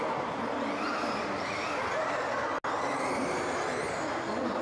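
Several electric 1:10 RC off-road buggies racing, their motors whining and repeatedly rising and falling in pitch as they accelerate and slow for corners. The sound cuts out for an instant a little before the middle.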